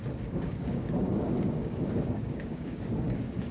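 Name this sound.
thunder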